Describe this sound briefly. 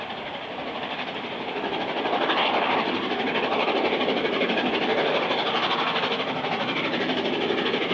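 LNER Peppercorn A1 three-cylinder Pacific steam locomotive No. 60163 Tornado working hard up a steep climb with a 13-coach train, growing steadily louder as it approaches, with the coaches' wheels running over the rail joints.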